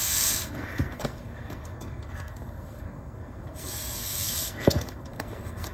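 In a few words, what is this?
bag-valve-mask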